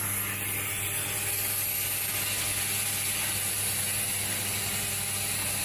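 Automatic assembly machine running: the steady buzz of its vibratory sorting bowl feeders with a continuous mechanical rattle of small plastic parts being fed.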